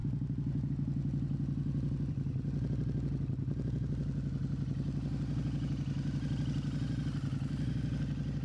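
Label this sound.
motorcycle engine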